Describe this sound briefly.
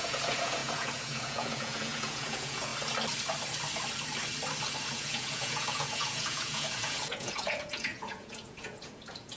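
Kitchen tap running into a stainless-steel sink and pot while cooked buckwheat noodles are rinsed in a mesh strainer.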